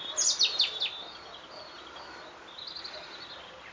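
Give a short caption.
European robin singing.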